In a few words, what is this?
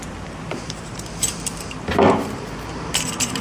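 metal snips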